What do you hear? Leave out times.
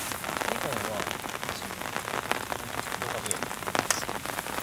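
Light rain pattering steadily, mixed with the rustle of a heavy canvas tent being unfolded and dragged over grass.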